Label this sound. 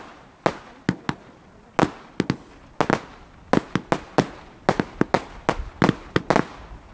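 fireworks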